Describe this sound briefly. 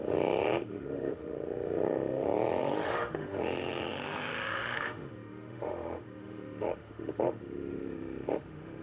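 Royal Enfield Continental GT 650's parallel-twin engine revving up and dropping back over and over as the bike is ridden along a rough dirt trail. Short knocks and rattles from the bumps cut in throughout.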